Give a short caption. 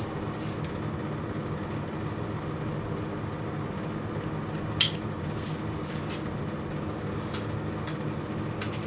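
Steady low hum with a few sharp metallic clicks and clinks as a torque wrench is handled, reset and set onto the posi carrier's adapter plate.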